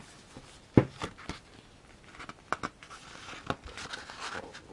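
Paper rustling and light clicks as a K-pop album's photobook is handled and opened. A sharp knock about a second in is the loudest sound.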